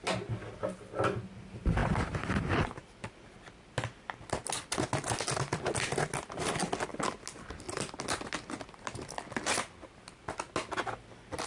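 Stiff clear plastic blister packaging of a die-cast car crinkling and crackling as it is handled and opened, a few rustles at first, then a dense run of sharp crackles from about three and a half seconds in.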